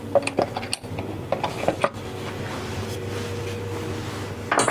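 Wood lathe running with a steady hum, and a run of light metallic clinks and taps in the first two seconds and again near the end.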